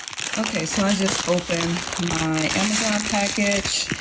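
A plastic mailer bag crinkling as it is handled and a book is pulled out of it.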